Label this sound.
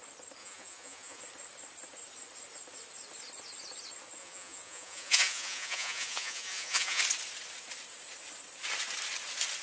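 insects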